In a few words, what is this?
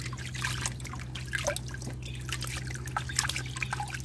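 water splashing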